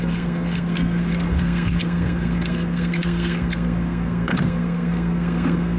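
Light scattered clicks and scrapes of hand work on a thermostat seal and housing as they are cleaned, with a short squeak falling in pitch about four seconds in, over a steady low hum.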